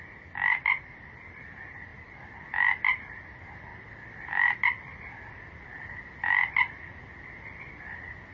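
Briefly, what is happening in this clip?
Frogs croaking at a pond over a steady high background chorus.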